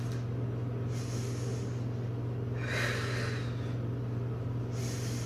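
A woman's forceful, audible breaths in the paced breathing of the Pilates Hundred: airy rushes of breath about every two seconds, with a fainter one between the louder ones. A steady low hum runs underneath.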